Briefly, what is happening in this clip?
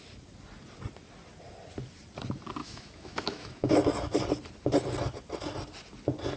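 Pencil writing on brown paper: quick, irregular scratching strokes as letters are written.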